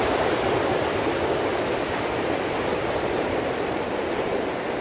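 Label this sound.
ocean waves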